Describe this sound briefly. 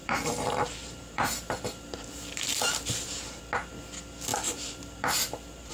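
Chef's knife cutting green onions on a wooden cutting board.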